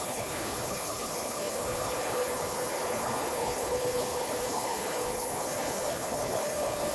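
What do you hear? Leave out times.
Gravity-feed airbrush spraying thinned yellow lacquer paint: a steady hiss of air and atomised paint.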